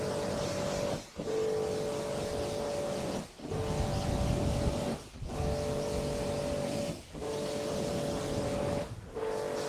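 Pressure washer on a wide fan setting rinsing pre-wash solution off a motorcycle: the hiss of spray with the pump motor's steady hum beneath it. It goes in runs of about two seconds, broken by five short pauses where both cut out, and it stops a little before the end.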